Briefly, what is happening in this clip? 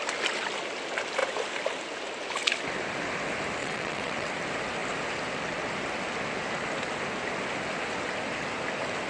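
Shallow river rushing over rocks, a steady wash of running water.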